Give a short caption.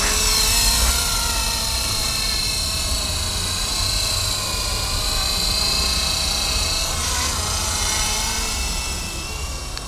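Blade 120 SR electric micro RC helicopter in flight, its motors and rotors making a high whine in several pitches that rise and fall as it manoeuvres.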